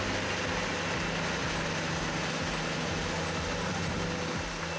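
Tractor engine running steadily as the tractor ploughs a flooded rice paddy on steel cage wheels.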